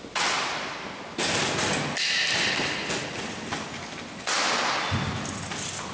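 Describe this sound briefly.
Drill rifle being handled in a solo exhibition drill routine.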